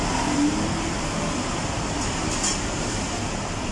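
Steady low rumbling background noise with no distinct events standing out.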